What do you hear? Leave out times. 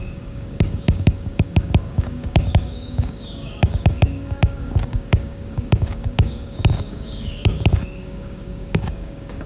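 Stylus tip tapping and clicking on a tablet's glass screen while writing by hand.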